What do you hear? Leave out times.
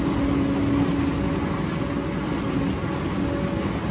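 Self-propelled forage harvester running steadily as it chops standing corn for silage: a steady engine drone with a few held low tones.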